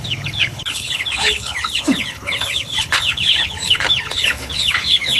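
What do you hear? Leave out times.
Chickens calling: a constant stream of many short, high, falling calls overlapping one another.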